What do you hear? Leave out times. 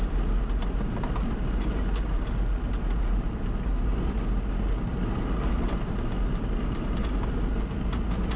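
Toyota VX 4x4 driving off-road over a sandy, stony desert track: a steady low rumble of engine and tyres, with frequent small clicks and knocks from stones and rattles.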